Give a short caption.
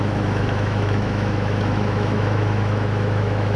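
Toro Super Recycler walk-behind lawn mower's Honda single-cylinder engine running steadily under load, its blade cutting moderately wet, tall grass.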